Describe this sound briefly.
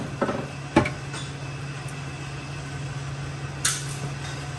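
Irregular metallic clanks, knocks and clinks of an exhaust manifold and hand tools being worked under a car, over a steady low hum.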